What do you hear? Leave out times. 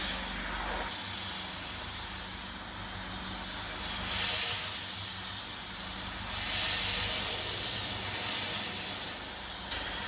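Sandblasting gun hissing steadily as compressed air drives abrasive against the rusty iron head of a nail puller inside a blast cabinet, stripping the rust. The hiss swells louder several times as the nozzle is moved over the part.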